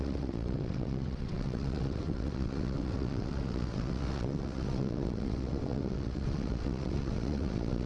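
Steady wind noise buffeting the microphone of a motorcycle-mounted camera at highway speed, a dense low rush that masks any clear engine note.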